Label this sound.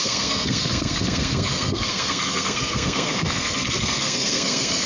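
steam locomotive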